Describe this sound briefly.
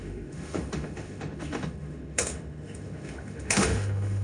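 Spatula scraping and knocking against a pan as beef is stirred, about six sharp clacks spread out over a steady sizzle of liquid cooking off in the hot pan.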